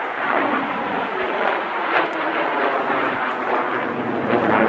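Two jet aircraft climbing overhead in formation with smoke on: a steady rushing jet-engine noise that swells slightly in places.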